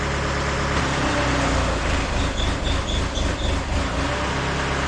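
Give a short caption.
Mini excavator's diesel engine running under hydraulic load as the boom pulls on a stuck hydraulic cylinder ram.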